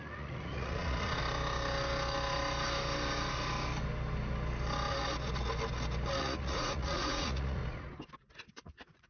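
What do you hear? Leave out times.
A wood lathe runs with a hand-held turning tool cutting into a spinning black walnut and epoxy duck call blank: a scraping cut over the lathe motor's steady hum.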